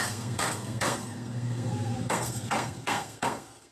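Hammer pounding the lower end of a wooden stair handrail post: seven sharp blows, three quick ones at the start and four more after a short pause.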